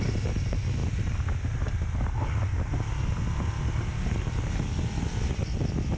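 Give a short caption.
Wind rushing over the onboard microphone of a moving Aprilia Tuono motorcycle, steady throughout, with the bike's engine running underneath.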